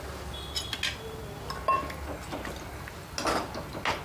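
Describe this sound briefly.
Steel ladle stirring chicken and freshly added water in a kadai, clinking and knocking against the pan several times.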